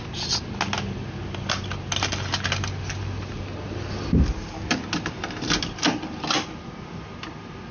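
Irregular clicks and knocks of handling and moving about, with one dull thump about halfway through. A faint low hum runs until the thump.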